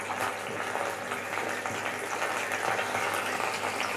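Panch phoron seeds and a dried red chilli sizzling in hot oil in a kadai, with a steady crackle of many small pops: the tempering (phoron) being fried.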